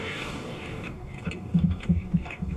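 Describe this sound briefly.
A person chewing a mouthful of seafood boil with the mouth closed.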